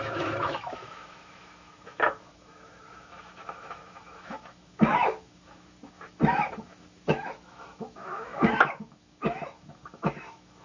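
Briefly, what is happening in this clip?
A man coughing and clearing his throat.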